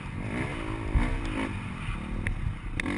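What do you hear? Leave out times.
KTM dirt bike engine heard from on board the bike, revving up and down as the throttle is worked while riding.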